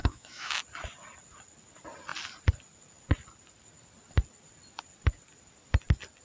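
A series of short, sharp taps, about nine of them at uneven gaps, with a quick double tap near the end. These are most likely fingers tapping a phone touchscreen. A faint soft rustle comes about a second in and again past two seconds.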